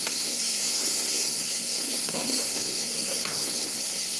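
A steady, high-pitched insect chorus, with a couple of faint taps about a quarter second in and again past three seconds.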